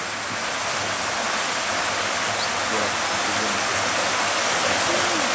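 Rushing river water pouring fast through a shallow stretch between wooden bridge pilings: a steady hiss that grows gradually louder as the boat drifts closer.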